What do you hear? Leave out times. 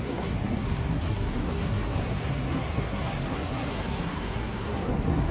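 Thunderstorm.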